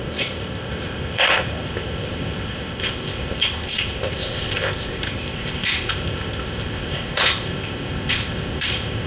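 Snow crab leg shells being snapped and picked apart by hand and with a crab fork: about half a dozen sharp cracks, unevenly spaced, over a steady low hum.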